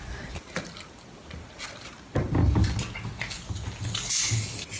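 Close-up eating sounds: wet chewing and small mouth clicks of people eating pizza. A brief low hum starts suddenly about halfway, and a short sharp hiss of breath about four seconds in is the loudest sound.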